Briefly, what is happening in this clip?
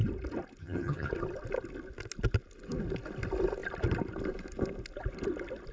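Water sloshing and gurgling close to the microphone, with irregular low thumps and knocks throughout.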